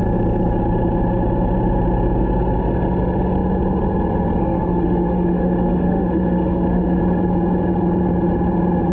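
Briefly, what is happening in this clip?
Motorcycle engine running steadily while riding over low wind rumble. The engine note shifts to a new pitch a few times as speed changes.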